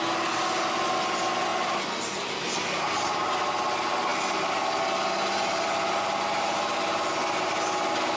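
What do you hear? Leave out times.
John Deere 6630 Premium tractor engine and drivetrain running on the road, heard from inside the cab as a steady drone.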